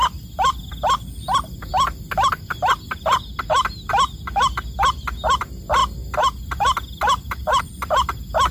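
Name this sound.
waterhen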